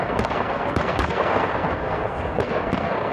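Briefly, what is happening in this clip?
Fireworks display with aerial shells bursting: about ten sharp bangs come at an irregular pace, over a continuous dense crackle.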